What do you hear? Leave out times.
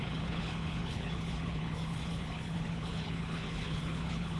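Heavy construction machinery running steadily: an even engine drone with a constant low hum.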